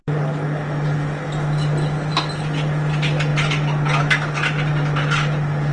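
Small glass tea glasses and dishes clinking as they are washed at a sink: a quick run of sharp clinks in the middle seconds, over a steady low hum.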